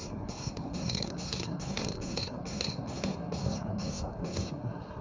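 Aerosol can of Rust-Oleum satin spray paint hissing in a rapid series of short, light bursts, about three a second, that stop about four and a half seconds in.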